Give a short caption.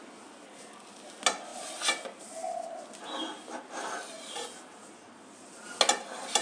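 Kitchen knife cutting through soft steamed rice-flour dumplings on a steel plate, the blade scraping and clicking against the metal. There are a handful of sharp clicks, with soft scraping between them.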